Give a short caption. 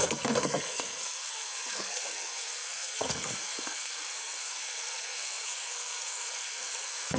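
Steady hiss of rushing water from a small spring-fed waterfall.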